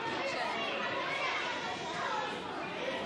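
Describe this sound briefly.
Many schoolchildren talking at once in a large hall: a steady din of overlapping young voices.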